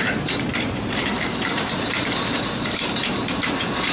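Irregular small clicks and scratchy ticks from hands working small metal parts at the rear of a Sunbeam Mixmaster Model 11 stand mixer.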